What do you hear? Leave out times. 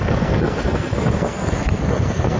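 Class 50 diesel locomotive's English Electric 16-cylinder engine running under power, heard from the cab window with a deep low rumble and a thin high whistle.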